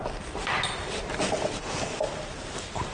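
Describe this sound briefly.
Clunks and knocks from assembling a 3D printer: the metal gantry frame bumping and clattering as it is handled and set onto the printer base.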